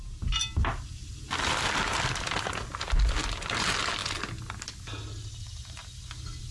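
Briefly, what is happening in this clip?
Metal tools and parts clanking and knocking while a bracket is taken off a truck engine.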